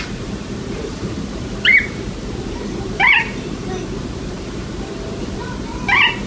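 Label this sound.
parakeet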